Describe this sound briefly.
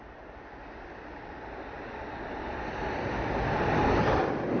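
Train passing through a station.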